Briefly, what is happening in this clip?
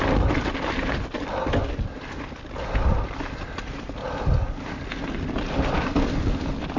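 Chromag Rootdown hardtail mountain bike ridden fast downhill on a dirt trail: tyres rolling over dirt and roots, with the frame and drivetrain rattling and knocking over bumps and wind on the microphone, a few sharper knocks standing out.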